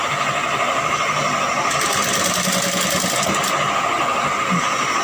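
Industrial sewing machine's motor humming steadily while it stands idle, as fabric is arranged under the presser foot. From about one and a half to three and a half seconds in, a denser rustling comes from the fabric being handled.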